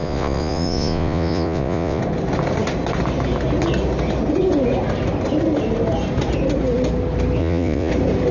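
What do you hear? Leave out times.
Domestic pigeons.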